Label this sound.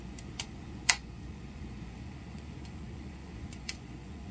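air conditioner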